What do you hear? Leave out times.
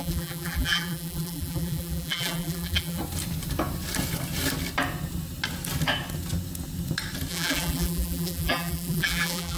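Wood fire crackling in a small cast-iron stove: irregular pops and snaps over a low steady rumble.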